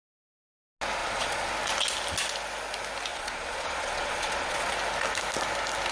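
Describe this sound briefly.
Egg frying in oil in a stainless steel pan: a steady sizzle with scattered pops and crackles.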